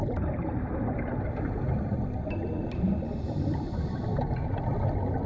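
Muffled underwater ambience: a dull, steady rushing with a few faint clicks.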